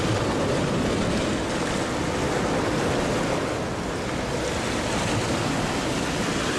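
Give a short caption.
A steady rushing noise with no distinct events, swelling slightly a couple of times.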